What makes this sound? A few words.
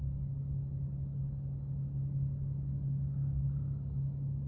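mechanical hum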